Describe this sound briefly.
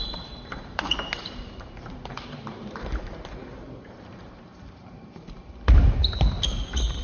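Table tennis ball clicking off rackets and the table, with short ringing pings in a large hall.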